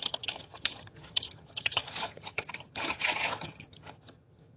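Trading-card pack wrapper being torn open and crinkled by hand: a dense run of sharp crackles and rustles that dies away about four seconds in.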